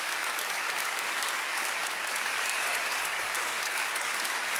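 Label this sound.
applause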